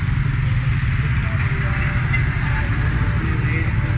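Motorcycle engine running at low revs as the bike creeps along in slow traffic: a steady low rumble.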